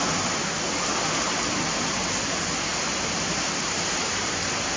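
Heavy rain falling steadily outside, a dense even hiss with no let-up.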